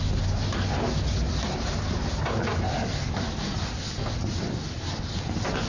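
Whiteboard eraser wiped back and forth across a whiteboard, a run of irregular swishing strokes over a low steady hum.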